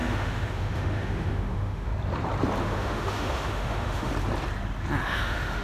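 Steady seaside ambience: a soft hiss of small waves washing on the beach over a low, constant rumble.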